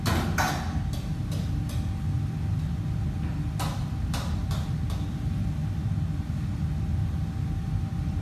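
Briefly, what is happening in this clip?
Commercial kitchen background noise: a steady low hum with a faint steady tone over it, and a few sharp knocks and clatters.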